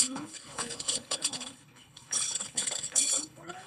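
Metal spoons and dishes clinking and clattering as they are handled on a table, in a string of sharp clinks with the loudest run about two and a half to three and a half seconds in.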